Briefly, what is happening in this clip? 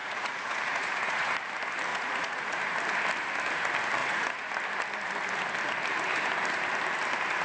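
Audience applauding steadily after a wind band concert piece, with the tail of the band's final chord fading away in the first moment.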